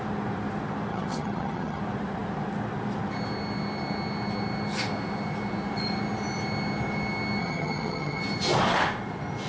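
X10 commuter train standing at a platform, heard from inside the car: a steady electrical hum from its onboard equipment, a thin high steady tone from about three seconds in, then a loud short whoosh and thud near the end as the doors close, with a smaller knock just after.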